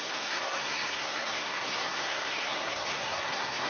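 Steady rush and splash of running water, even throughout.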